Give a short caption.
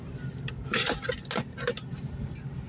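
Thin plastic water bottle crinkling and crackling in the hand as it is drunk from.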